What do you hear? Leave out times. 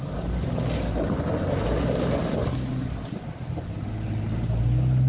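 An off-road 4x4's engine working hard as it climbs a steep, loose gravel slope, the revs rising and falling unevenly.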